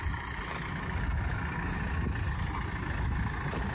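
A John Deere utility tractor's diesel engine running steadily as the tractor moves slowly, its sound mostly low-pitched.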